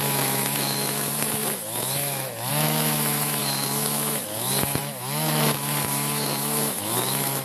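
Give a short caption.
Freshly serviced backpack brush cutter's engine running at high revs while cutting grass.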